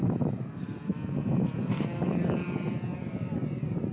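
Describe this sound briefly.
RC model airplane's engine and propeller running as the plane takes off and climbs out.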